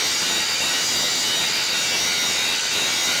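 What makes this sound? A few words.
angle grinder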